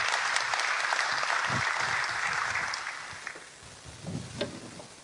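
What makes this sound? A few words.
applause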